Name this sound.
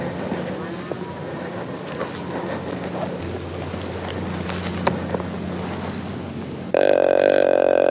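deer grunt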